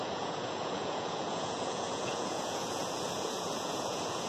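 Muddy, rain-swollen creek rushing steadily as floodwater.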